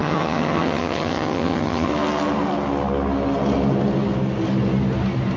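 Radial piston engines and propellers of a six-ship formation of T-6 Texans running loud and steady as they pass overhead, their pitch sliding down about halfway through as the formation goes by.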